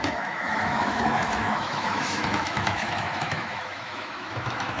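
OO gauge model diesel locomotive running along the track: a steady running noise from its motor and wheels on the rails, with a few light clicks.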